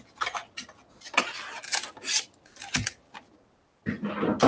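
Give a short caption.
A cardboard trading-card mini box being handled and opened: scrapes and clicks.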